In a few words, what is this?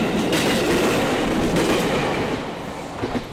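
level crossing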